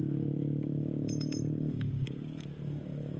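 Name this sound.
engine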